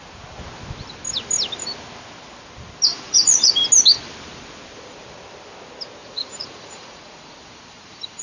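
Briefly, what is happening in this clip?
Male Japanese reed bunting singing.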